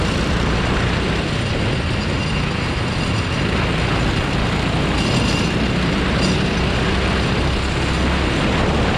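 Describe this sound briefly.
Racing kart engine running under load, heard from on board, its note shifting up and down with the throttle over a steady rush of wind and track noise.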